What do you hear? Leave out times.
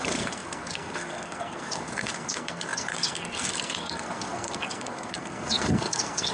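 A flock of house sparrows chirping as they feed at a seed tray, with a few sudden wing flutters.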